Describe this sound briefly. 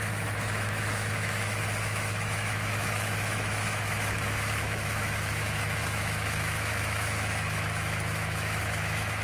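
Rolls-Royce Merlin, a supercharged 27-litre V12 aero engine, running steadily at a low, even speed with its propeller turning; a loud, deep, unbroken engine note.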